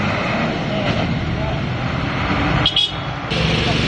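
Water-tanker truck engine running in the street, with indistinct voices in the background and a short sharp knock about three seconds in.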